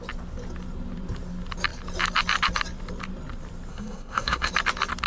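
Wire whisk stirring dry ingredients in a mixing bowl: two short spells of quick ticking and scraping, about two seconds in and again near the end.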